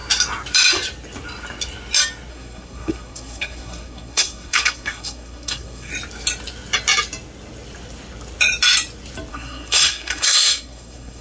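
Spoons and forks clinking and scraping against plates while food is served and eaten: a dozen or so short, sharp clinks at irregular intervals.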